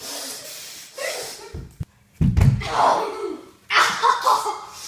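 Dull thumps and bumps, the loudest about two and a half seconds in, just after a moment of dead silence, with some faint breathy voice sounds.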